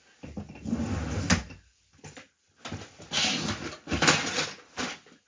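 Plastic toys being handled on the floor: two bursts of rustling and clattering, each with a sharp knock, and a few lighter taps between and after.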